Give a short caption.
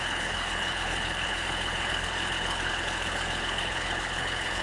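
Big turbocharged diesel engine idling cold, with a high, steady turbo whistle over the low engine note.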